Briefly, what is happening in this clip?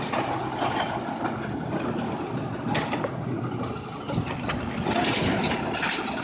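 Natural-gas automated side-loader garbage truck at work.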